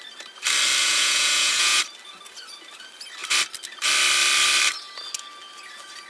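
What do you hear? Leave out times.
Brother Innov-is electric sewing machine running in two short bursts.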